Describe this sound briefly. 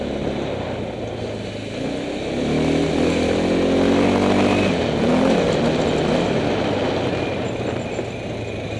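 Kymco MXU 500 quad's engine running on the move, its pitch rising and falling with the throttle.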